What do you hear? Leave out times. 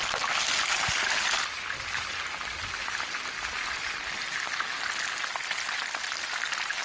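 Fish frying in hot oil, a dense crackling sizzle.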